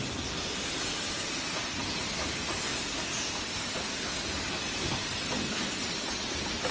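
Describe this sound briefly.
Steady machinery noise of an oil filter assembly line: a continuous mechanical hum and hiss of conveyors and machines.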